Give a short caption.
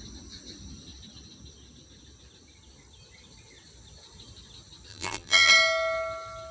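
A steady high-pitched chorus of insects.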